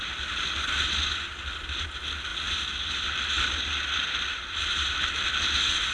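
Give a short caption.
Wind rumbling on an action camera's microphone on a moving motorcycle, over the bike's running engine and road noise.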